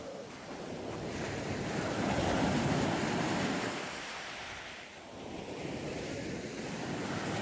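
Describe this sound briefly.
Sea surf washing onto a sandy beach, with wind on the microphone.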